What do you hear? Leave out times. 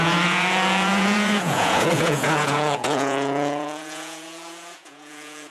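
Rally car engines revving hard, their pitch climbing and dropping through gear changes as one car after another drives past, with some tyre squeal.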